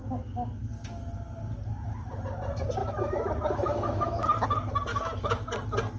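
Chickens clucking in many short, overlapping calls that grow busier from about two seconds in, over a steady low hum.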